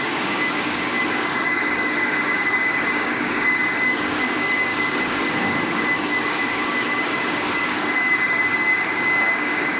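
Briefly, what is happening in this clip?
Thermoforming machine running: a steady mechanical noise with a high steady whine that settles just as it begins, and a higher hiss that comes and goes several times.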